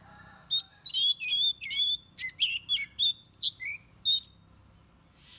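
Oriental magpie-robin singing a quick run of about a dozen sharp, sliding whistled notes, starting about half a second in and stopping about four seconds later.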